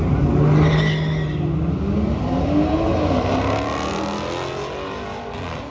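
A Dodge Charger and a BMW sedan launch side by side off a drag strip start line, with a short tyre squeal about half a second in. Both engines rev hard, rising in pitch through the gears as the cars pull away down the track. The sound fades as they get farther off.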